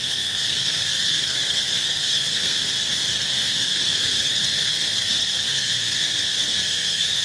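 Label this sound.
insects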